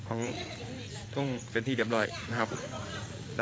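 People talking in short phrases with pauses, over a steady low hum.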